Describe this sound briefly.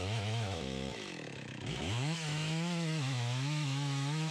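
Two-stroke chainsaw running near idle, revved up and back down several times.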